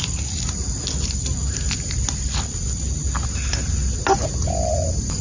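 Steady high-pitched insect chorus, like crickets trilling, with faint wet clicks of a fish being gutted by hand on a wooden board and a sharp click about four seconds in.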